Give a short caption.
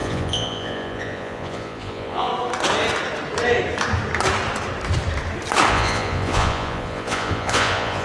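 Badminton hall ambience: sharp racket strikes on shuttlecocks from rallies on nearby courts, echoing in the large hall, with faint distant voices.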